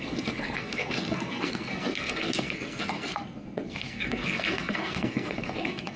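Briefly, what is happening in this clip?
Coconut milk being stirred in a large metal pan with a spatula: the utensil scrapes and clicks on the metal and the liquid sloshes.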